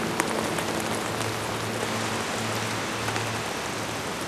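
Steady tropical rain falling on rainforest foliage and thatched roofs, with scattered close drops ticking.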